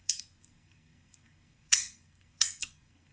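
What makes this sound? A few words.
glass bowl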